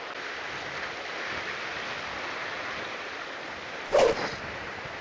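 Sea surf washing over a rocky shoreline, a steady rushing noise, with one short loud burst about three and a half seconds in.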